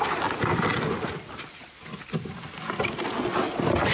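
Wooden dugout canoe being shoved off a gravelly riverbank: the hull scrapes and knocks against the shore in two bouts, with a quieter stretch in between.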